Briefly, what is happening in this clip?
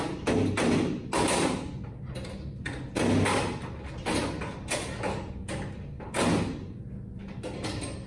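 Sharp knocks and clacks of hands and cable against a sheet-metal 2x2 troffer fixture as a linking cable is fitted and tucked between two LED light bars. About a dozen strikes, each ringing briefly.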